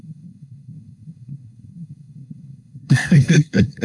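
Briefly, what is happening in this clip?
A low, steady rumble.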